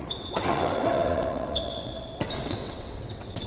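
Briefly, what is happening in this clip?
A badminton rally echoing in a large hall: several sharp racket strikes on the shuttlecock, with short high sneaker squeaks on the court floor between them.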